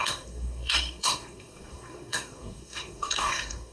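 A metal spoon stirring raw chicken pieces in a wet marinade in a glass bowl: a few irregular sharp clicks of spoon against glass and wet squelching, with a short scrape near the end.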